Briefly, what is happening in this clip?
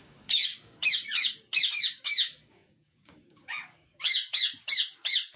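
Ringneck parakeets giving short, harsh calls in quick series.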